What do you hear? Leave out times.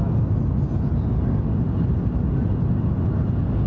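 Steady low rumble inside the passenger cabin of an N700 series Shinkansen running at speed.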